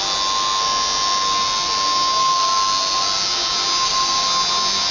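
Electric tattoo machine buzzing steadily while the needle works on the skin of an arm, a constant high-pitched electric drone with no change in speed.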